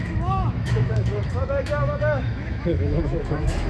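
Distant men's voices calling and talking on a soccer pitch, faint and broken up, over a steady low rumble.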